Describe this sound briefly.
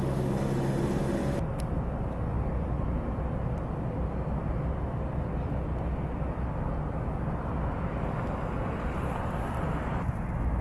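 Skid-steer loader with a front sweeper attachment.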